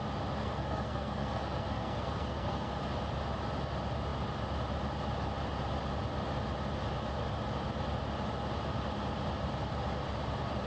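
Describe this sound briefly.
Helicopter engine and rotor noise heard from inside the cabin in flight, a loud, unchanging drone with a low hum beneath it.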